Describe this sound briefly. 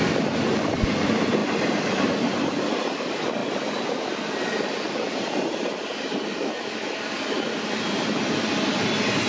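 BNSF double-stack container freight train rolling past at close range: a steady noise of steel wheels on rail with a few sharp knocks.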